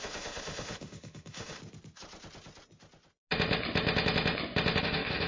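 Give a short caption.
Dubbed-in automatic machine-gun fire: burst after burst of rapid shots, spliced together from several different recordings.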